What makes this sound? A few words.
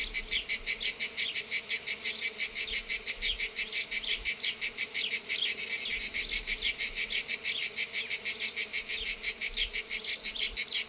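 cricket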